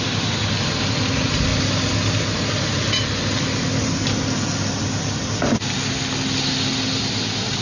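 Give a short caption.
Steaks and mushrooms sizzling on a griddle pan over a gas hob, with a steady low hum underneath. A few short metallic clinks of utensils or pans come through.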